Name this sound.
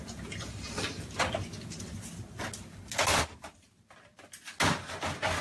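pet door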